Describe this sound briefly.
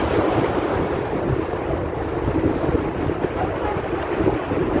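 Sea waves washing and splashing against a rocky shore, swelling and easing, with wind buffeting the microphone.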